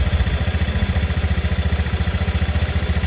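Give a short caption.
Motor scooter engine idling steadily.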